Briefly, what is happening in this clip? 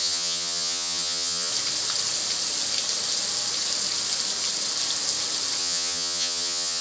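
Water spray from a hose drumming and splashing steadily on a metal gas grill's lid and control panel, an unbroken hiss with water running off.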